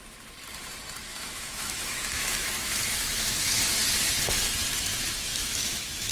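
N-gauge model of a Nishitetsu 3000 series train running on desktop track: a steady hissing whir of motor and wheels that grows louder as the cars pass close. There is a single sharp click about four seconds in, and the sound cuts off suddenly near the end.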